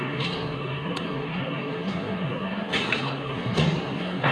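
Steady low electrical hum and hiss, with a few short clicks and handling noises about three to four and a half seconds in from hands working twine and a hot glue gun around a foam cup.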